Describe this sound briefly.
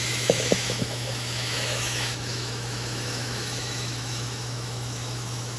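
Water from a garden hose spraying hard onto an orchid's leaves and pseudobulbs, a steady hissing splash, to wash scale insects off the plant without insecticide.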